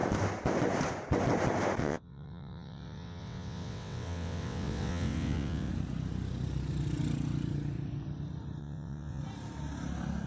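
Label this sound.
fireworks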